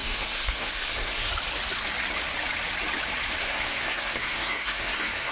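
Water running over rocks in a stream bed, a steady rushing hiss.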